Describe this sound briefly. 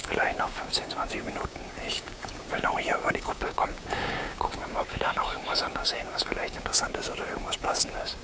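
Whispered speech: a man talking in a whisper, in short phrases with brief pauses.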